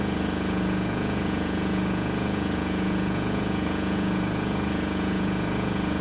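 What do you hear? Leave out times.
Small air compressor running steadily with a rhythmic pulsing hum, while a paint sprayer hisses as it coats a small part.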